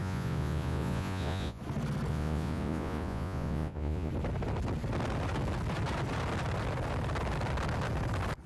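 Wind buffeting the microphone over the running engine of a moving two-wheeler, loud and steady, with brief drops about two seconds in, about four seconds in, and near the end.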